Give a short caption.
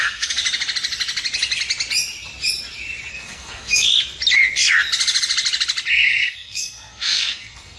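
Common myna calling.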